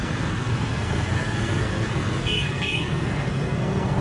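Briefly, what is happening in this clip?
Motorbike and car traffic running steadily along a busy city street.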